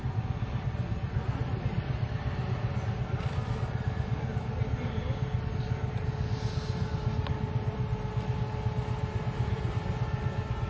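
A small engine running steadily, a low rumble that pulses rapidly and evenly, with a faint steady hum above it.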